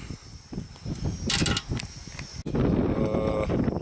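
Wind blowing on the camera microphone, a dense low noise that starts suddenly about two and a half seconds in. Before it there are only quiet scattered knocks and a brief hiss.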